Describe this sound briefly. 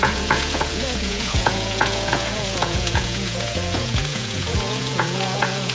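Food sizzling in a frying pan while it is stirred, with a utensil clicking against the pan every so often.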